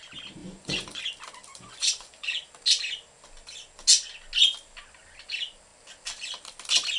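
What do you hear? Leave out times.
Pet budgerigars chirping in short, high calls scattered throughout, with some wing flapping.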